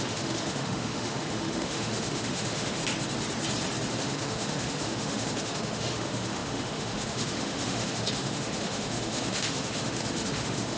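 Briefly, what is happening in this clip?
Red colored pencil scratching on paper in continuous shading strokes, faint.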